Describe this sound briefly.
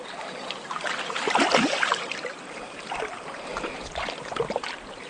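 Shallow river water splashing and sloshing around a wading angler's legs and hands as a hooked shoal bass is brought in and lifted out by hand.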